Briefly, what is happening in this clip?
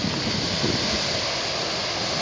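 Wind gusting over the microphone, with a steady hiss of breaking surf behind it.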